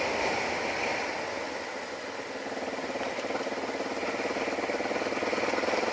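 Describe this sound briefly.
Motorcycle engine running as the bike rides along a paved road, with wind and road noise.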